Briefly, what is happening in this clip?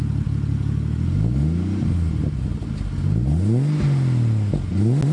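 Straight-six car engine idling steadily.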